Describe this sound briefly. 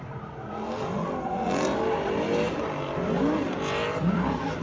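Car engine revving up and down over and over while doing donuts, tires skidding and squealing on the pavement. In the latter part a squeal holds at one steady pitch.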